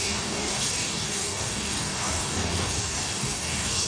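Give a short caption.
Freight train of tank cars rolling past at close range: a loud, steady rattle of steel wheels on rail, with repeated clacks as the wheels cross rail joints.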